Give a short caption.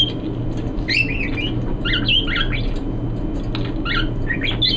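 Pet parakeets, a budgie and a lineolated parakeet, giving short chirps and chattering calls in several clusters with brief pauses between them, over a steady low hum.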